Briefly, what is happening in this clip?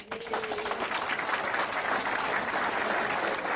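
Audience applauding, starting a moment in and building quickly to a steady, loud round of clapping.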